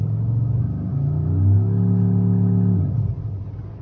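Philips DSP-30u home-theater subwoofer playing a low test tone with a buzzy edge. Its pitch shifts in steps during the first second or two, then holds steady before cutting off about three seconds in, leaving a fainter hum.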